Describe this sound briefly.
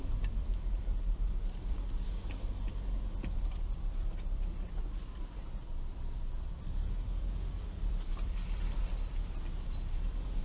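Ford Ranger FX4 crawling over a rocky off-road trail, heard from inside the cab: a steady low rumble of engine and tyres.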